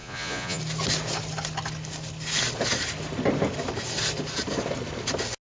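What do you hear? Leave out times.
Steel combination wrench clicking and clinking against a stuck oil pan drain plug as it is fitted and pulled on, a few sharp metallic clicks spread through, with rustling in between. A low steady hum runs underneath.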